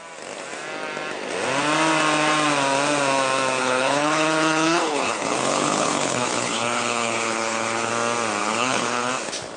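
Chainsaw running at high revs, its pitch wavering slightly and dipping briefly about five seconds in before it picks up again; it stops shortly before the end.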